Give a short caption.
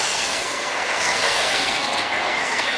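Double-stack intermodal freight train of well cars rolling past at close range.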